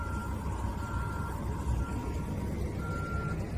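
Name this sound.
reversing alarm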